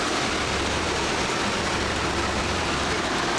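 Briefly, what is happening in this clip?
Cabin noise of a de Havilland Canada DHC-6 Twin Otter during landing: its twin Pratt & Whitney PT6A turboprop engines and propellers give a loud, steady rush.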